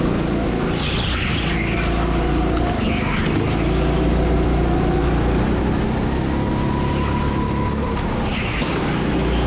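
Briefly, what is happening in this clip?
Go-kart engine heard from the driver's seat, its pitch rising under throttle and dropping off again several times over a lap, with tyres scrubbing through the corners.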